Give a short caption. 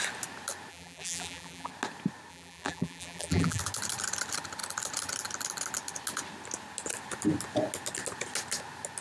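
Typing on a computer keyboard. A few single key clicks come first.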